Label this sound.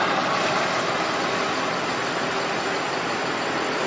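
ambient noise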